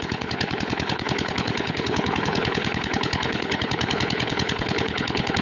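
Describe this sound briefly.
Small single-cylinder diesel water-pump engine (8 hp) running steadily under load, its exhaust beating in a fast, even stream of pops while it pumps water.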